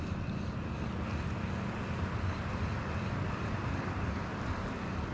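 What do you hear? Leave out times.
Steady wind rushing over the microphone, with choppy sea water washing and lapping at the shore.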